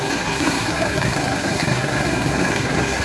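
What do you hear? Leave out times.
Motorcycle engine running steadily on the move through busy street traffic.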